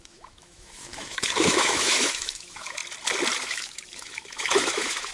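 Water splashing in three bursts as wild carp in a wire keepnet thrash in shallow water, just as a newly caught carp goes in.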